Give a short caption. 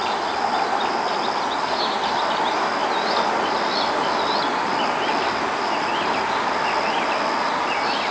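Crickets trilling steadily, with scattered bird chirps, over a distant hum of traffic.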